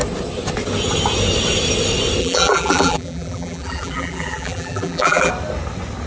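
Metal cooking pot, lid and ladle clattering, with short loud clanks about two and a half seconds in and again about five seconds in. A rooster crows in the background.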